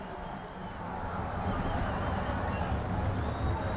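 Crowd at a football ground cheering and applauding a goal just scored: a steady noise of many voices and clapping that swells a little in the first couple of seconds.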